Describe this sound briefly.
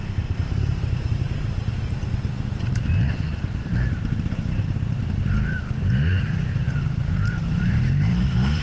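Trials motorcycle engine revving in short bursts, its pitch rising and falling again and again as the bike is worked over rocks.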